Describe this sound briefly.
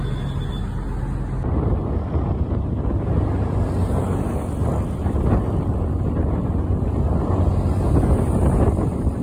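A large bus engine running with a steady low hum as the coach drives past.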